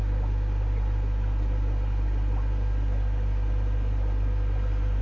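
Steady low hum of aquarium air pumps running the tanks' air-driven sponge filters, with a faint hiss over it.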